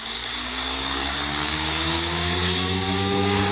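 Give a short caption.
Blade Fusion 550 electric RC helicopter spooling up.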